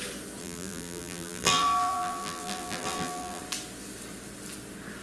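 A single sharp clang of metal kitchenware, ringing with a clear tone that fades over about two seconds, followed by a few light knocks and clicks.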